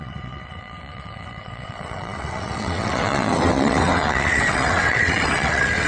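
NS double-deck electric passenger train approaching and passing close by, its wheel-and-rail noise swelling to a loud steady rush about two and a half seconds in.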